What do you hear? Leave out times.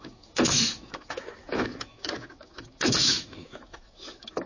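Pneumatic framing nailer driving nails into wooden sheeting blocks between I-joists.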